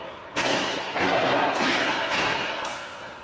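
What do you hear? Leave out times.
Heavy aquarium rockwork stones thudding and knocking against each other and the tank as they are set down, about six thuds in a row, each trailing off in a short echo.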